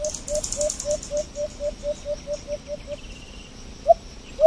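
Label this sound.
animal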